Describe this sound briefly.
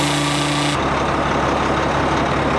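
Steady mechanical running of a diesel semi truck and a fuel-transfer pump as a truck is filled with fuel, heard in short edited pieces.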